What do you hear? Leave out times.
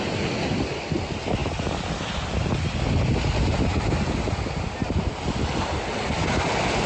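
Sea waves breaking and washing up a pebble shore, swelling and falling, with wind buffeting the microphone.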